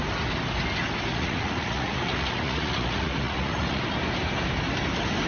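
Steady low rumble of city traffic and an approaching R179 subway train on the elevated line, still some way off, growing slightly louder near the end.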